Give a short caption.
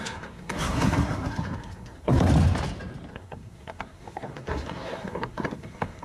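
A trampoline bed thumping as a person bounces and flips.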